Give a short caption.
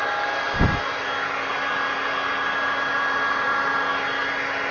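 Handheld hair dryer running steadily, a loud rush of air with a constant motor whine, as it blows thinned acrylic paint across a canvas.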